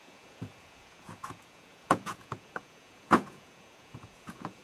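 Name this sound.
footsteps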